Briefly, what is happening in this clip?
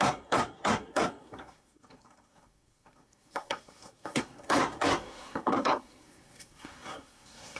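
A steel hammer rapidly tapping a T-nut into the hub hole of a wooden gear.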